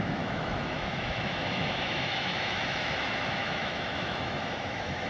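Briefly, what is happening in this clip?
Case Quadtrac 580 tracked tractor working under load, pulling a disc cultivator through stubble: a steady, even engine drone with no change in pitch.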